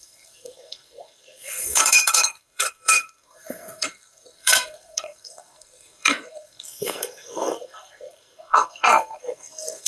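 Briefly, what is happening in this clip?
Metal utensils clinking against dishes: a string of separate clinks, each with a short ring.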